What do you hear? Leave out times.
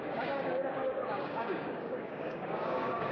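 Indistinct voices of several people talking and calling out at once, an unbroken background chatter with no single clear speaker.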